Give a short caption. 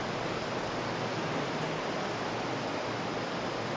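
Steady, even hiss with no distinct sounds: background noise of a quiet night recording.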